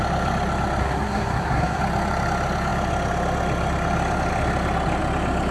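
Kubota utility tractor's diesel engine running steadily, with a faint steady whine above it, while the front loader raises a T-post pulled from the ground by a chain.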